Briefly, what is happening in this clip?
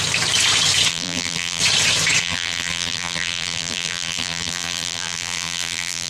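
Salmon pieces frying in hot oil in a pan: a steady crackling sizzle.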